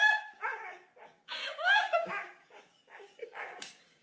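A dog barking: a few short, high-pitched barks with a rise and fall in pitch, fainter toward the end.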